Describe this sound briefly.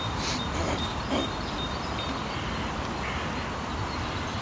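Outdoor park ambience: a steady low background hiss with faint high bird calls.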